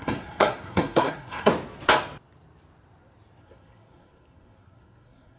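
Repeated sharp chopping strikes, about three a second, which stop abruptly a little over two seconds in; after that only faint background sound remains.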